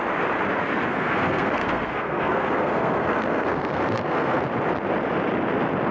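Wind rushing over the camera microphone during a fast downhill ride, a steady noisy rush with a few faint clicks and rattles.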